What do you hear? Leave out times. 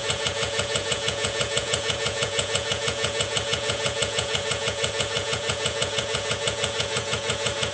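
Electric motor of an oil-bath break-in rig turning over an OS Max R2104 model nitro engine, a steady mechanical hum with a rapid, even beat as the piston is worked through the pinch of its liner.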